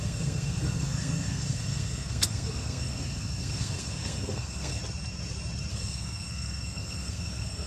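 Outdoor background noise: a steady low rumble under constant high-pitched buzzing tones, with one sharp click about two seconds in.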